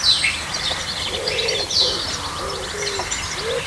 Village Green, Hesket Newmarket, Wigton, UK - Morning birdsong
Recorded on the village green using Lom microphones on a stereo bar.